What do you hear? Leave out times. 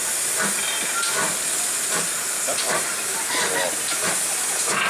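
Steam hissing from a GWR 'Small Prairie' 2-6-2 tank locomotive, with faint, irregular knocks.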